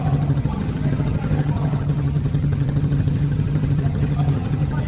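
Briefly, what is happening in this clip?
Honda CBX 250 Twister's single-cylinder four-stroke engine, bored out to 288cc, running steadily at low revs through a loud aftermarket exhaust.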